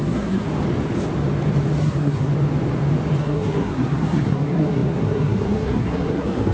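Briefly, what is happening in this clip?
A TriMet MAX light rail car running along the track, heard from inside the car.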